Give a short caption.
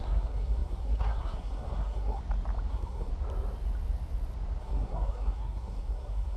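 Water sloshing with a few small splashes and clicks close by, over a steady low rumble.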